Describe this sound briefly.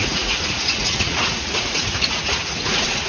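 Heavy rain pouring steadily onto corrugated metal roofs, a dense, even downpour made of countless drop impacts.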